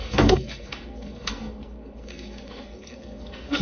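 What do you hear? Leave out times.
A pet's short vocal calls.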